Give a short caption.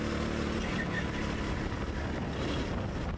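Go-kart engine running at speed, recorded on board over a dense rushing noise.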